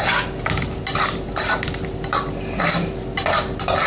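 A metal spoon scraping and clinking against the side and bottom of a metal saucepan as a minced chicken salad is stirred and tossed, in uneven strokes about twice a second.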